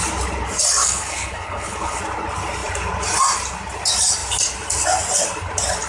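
A metal spoon scraping and stirring a crumbly mixture of roasted gram flour and ghee in a metal kadhai, in irregular strokes. The loudest sound is a sharp clink of the spoon on the pan about three seconds in.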